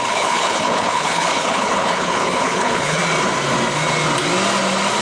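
Countertop electric blender running at a steady speed, puréeing boiled tomatillos, chiles and onion into a green salsa: a loud, even motor whine over the noise of the liquid in the jar.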